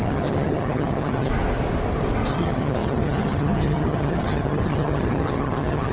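Marker pen writing on a whiteboard: many short scratchy strokes in quick succession as letters are written.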